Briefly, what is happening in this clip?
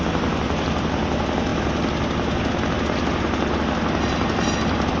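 Diesel engines of a large river passenger launch running steadily as it comes alongside, a continuous low drone.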